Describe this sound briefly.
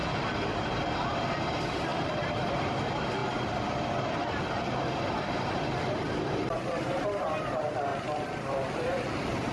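Steady, loud outdoor amusement-park background noise with indistinct voices.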